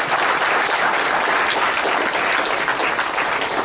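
A room full of students applauding, dense and steady clapping.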